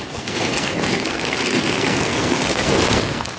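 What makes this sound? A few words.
fabric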